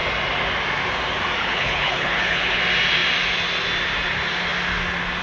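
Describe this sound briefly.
Airbus A330-300's twin jet engines running at taxi power as the airliner taxis close by, a steady rushing hiss and whine over a low hum.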